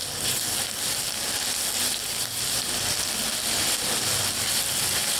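Chopped onion and freshly added garlic sizzling in hot oil in a kadai while being stirred with a silicone spatula: a steady frying hiss. The onions are being sautéed soft rather than browned.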